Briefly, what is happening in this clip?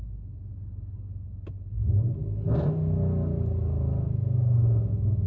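2011 Ram 1500's 5.7-litre Hemi V8 revved in park through long-tube headers, high-flow cats and a Dynomax Race Bullet exhaust.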